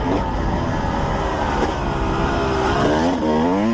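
Yamaha YZ250 two-stroke single-cylinder dirt bike engine pulling the bike along a trail, its revs rising and falling with the throttle. A clear climb in revs late on drops away again near the end.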